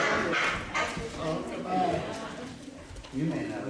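Indistinct voices of people talking, starting with a short burst of overlapping chatter and then a few scattered, quieter phrases.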